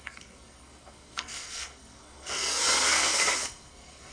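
A person slurping thick Nongshim Neoguri ramyeon noodles. A short airy suck comes about one and a half seconds in, then a louder slurp lasting about a second.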